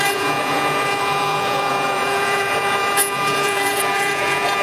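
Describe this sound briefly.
A 9018 desktop CNC router's spindle running at speed with a steady whine, its bit carving a relief into a wooden panel with a rough cutting noise underneath.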